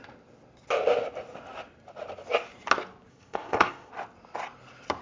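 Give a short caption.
Hard plastic battery spacers knocking and clacking as they are picked up, stacked and set down on a cutting mat.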